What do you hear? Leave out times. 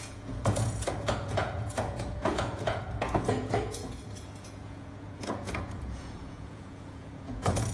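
Automatic metal strip clamp punching and bending machine working.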